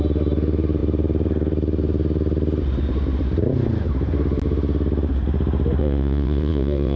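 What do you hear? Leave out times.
Kawasaki Ninja sport bike's engine running steadily at low revs while riding slowly through traffic.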